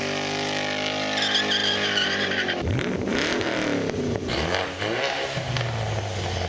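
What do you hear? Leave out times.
2015 Ford Mustang GT's 5.0-litre V8 through an MRT KR muffler-delete exhaust with an H-pipe and no mufflers.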